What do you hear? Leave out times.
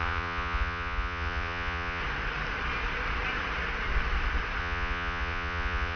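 Steady rush of flowing river current around a kayak, heard through a camera on the kayak's bow.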